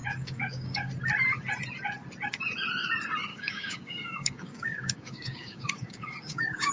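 Birds chirping and calling in short, repeated notes, with a few faint sharp clicks about halfway through.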